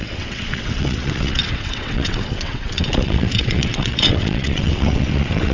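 Mountain bike rolling fast down a dirt trail: wind buffeting the camera's microphone and the tyres rumbling over the ground, with scattered clicks and rattles from the bike over rough spots. A short shout of "whoa" comes at the very end.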